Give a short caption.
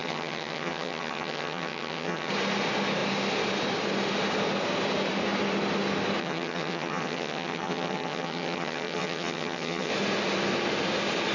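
A Boeing 767-300ER's jet engines running at low taxi power: an even rush of noise with a steady low hum and a faint high whine.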